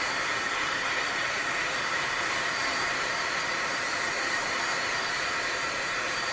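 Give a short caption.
Craft heat tool blowing steadily, drying wet alcohol ink on paper panels.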